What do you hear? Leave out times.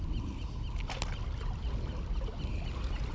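Steady low wind rumble on the microphone.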